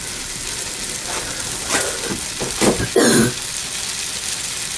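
Butter sizzling and bubbling as it foams in a hot frying pan, a steady fine crackling hiss. A brief, loud cough-like noise comes just over three seconds in, with a couple of fainter ticks before it.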